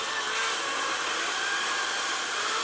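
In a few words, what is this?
chainsaw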